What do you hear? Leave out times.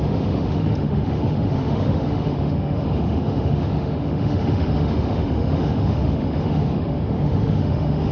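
Scania lorry's diesel engine and road noise heard from inside the cab at steady highway cruising speed, a continuous low drone.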